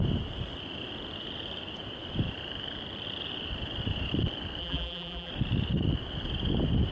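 A steady, high-pitched chorus of frogs calling at night, a continuous wavering trill. A few short, soft low thumps sound now and then under it.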